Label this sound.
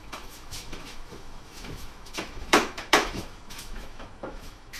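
handling noise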